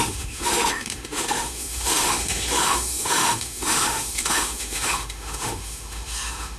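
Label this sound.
pipe scraping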